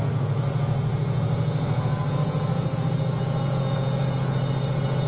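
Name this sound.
diesel locomotive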